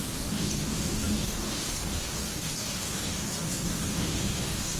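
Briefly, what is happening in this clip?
Heavy rain pouring steadily on the ground and pavement, with close thunder.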